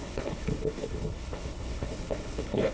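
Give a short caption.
Hands handling a cardboard box and its packed accessories: scattered light knocks, taps and rustles.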